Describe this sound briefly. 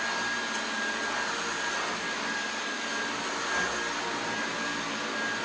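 Hoover Junior U1012 upright vacuum cleaner running steadily: a continuous rush of air with a thin, steady high whine from the motor.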